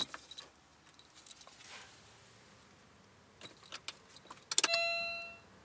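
Car keys jangling and the ignition switch clicking as the key is turned in the Daewoo Nexia's ignition lock. Near the end, the dashboard warning chime starts with the ignition on: a ringing ding that fades, sounding twice about a second apart.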